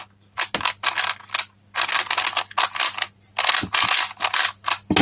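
A non-magnetic QiYi Black Mamba V3 3x3 speed cube being turned quickly by hand: plastic layers clacking and scraping in short bursts of turns. Near the end there is a louder knock as the cube is set down on a wooden desk.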